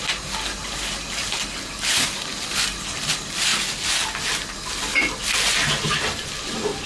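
Thin plastic bags rustling and crinkling as a cat paws, bites and rolls in them, in irregular crackles with one sharper crackle about two seconds in.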